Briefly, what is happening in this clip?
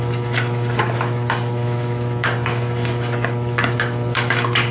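Steel trowel scooping cement powder from a paper bag into a plastic measuring cup, with scattered light taps and scrapes of the blade against the cup's rim. A steady low hum runs underneath.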